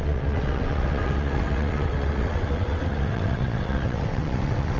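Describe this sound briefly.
Heavy trucks and vintage vehicles driving past one after another, their engines running steadily under load.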